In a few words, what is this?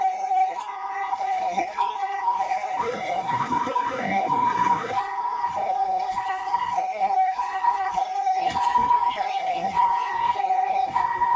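police siren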